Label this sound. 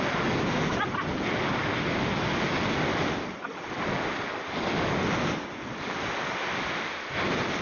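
ocean waves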